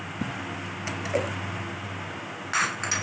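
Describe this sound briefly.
Metal spatula and spoon knocking against a large aluminium wok of curry.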